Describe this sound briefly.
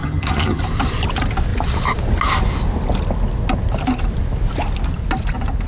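Steady wind rumble on a body-worn microphone, with jacket fabric rustling against it and scattered clicks and knocks from handling fishing gear.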